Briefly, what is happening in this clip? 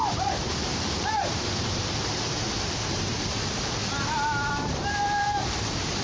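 Byrdaw Falls, a large waterfall, pouring down close by: a loud, steady roar of falling water and spray.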